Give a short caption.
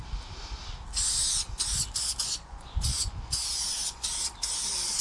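Aerosol spray-paint can hissing in strokes, cutting off and restarting many times between passes.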